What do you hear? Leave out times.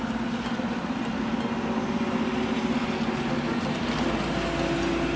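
Car engine running steadily.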